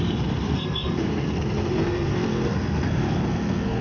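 Two-stroke Yamaha RX motorcycle engine running, with road and traffic noise. A tone in it wavers up and down briefly about halfway through.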